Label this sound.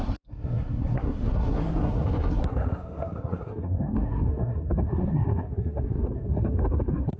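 wind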